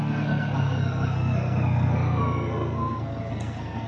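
Kawasaki Teryx S LE side-by-side's V-twin engine running under way. The engine note slides slowly down over a few seconds as it eases off, then picks up again near the end.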